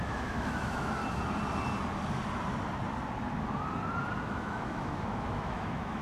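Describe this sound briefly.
Fire engine siren on a slow wail.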